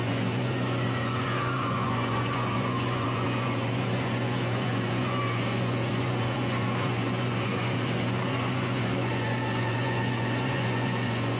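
Steady low machine hum of kitchen equipment, unchanging, over a faint hiss.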